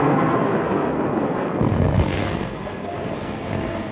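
Heavy industrial machinery noise from blast-furnace charging gear, a dense steady clatter and hum with a sudden deep surge about two seconds in. A faint wavering tone joins near the end.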